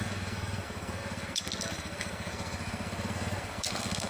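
TVS Apache RTR 180's single-cylinder four-stroke engine running at low revs with a rapid, even putter as the motorcycle is ridden slowly through loose sand. A few sharp clicks come about one and a half seconds in and again near the end.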